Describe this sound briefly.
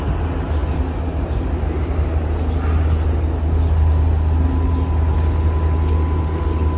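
Steady city ambience: a low rumble of distant traffic.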